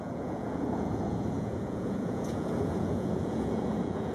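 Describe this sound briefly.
Dutch NS ICM "Koploper" electric intercity train running past close alongside the platform.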